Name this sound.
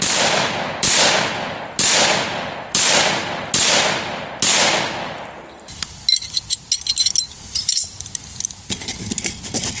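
pistol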